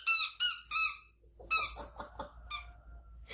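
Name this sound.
squeaky toy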